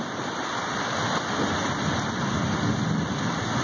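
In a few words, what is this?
rain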